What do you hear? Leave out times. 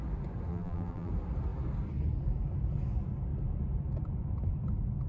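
Steady low rumble of a car's tyres and engine heard from inside the cabin while driving.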